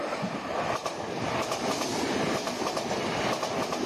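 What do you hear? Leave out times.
Electric commuter train running past, steel wheels clattering over rail joints.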